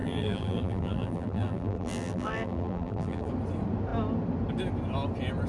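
Steady low rumble of a car's engine and road noise heard from inside the cabin, with snatches of voices over it.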